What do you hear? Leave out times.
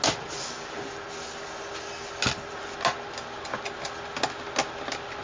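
Irregular sharp clicks and taps, about twenty, from hands and small tools working on a walnut-and-aluminum control panel, over a steady background hum.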